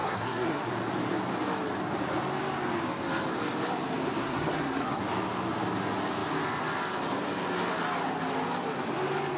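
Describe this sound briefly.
A pack of 360 sprint cars running at racing speed. Their V8 engines overlap in a steady, loud, continuous drone that waves up and down in pitch as the cars throttle through the turns.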